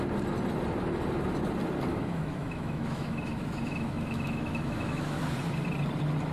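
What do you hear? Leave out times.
Nissan Diesel KL-UA452KAN city bus's diesel engine, heard from inside the bus.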